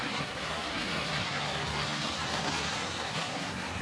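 A motor vehicle's engine running with a low, steady hum under a loud, even rushing noise, such as wind or road noise on a camcorder microphone.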